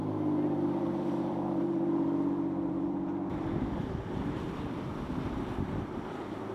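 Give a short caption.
Motorboat engines running past. The steady engine note climbs slowly in pitch.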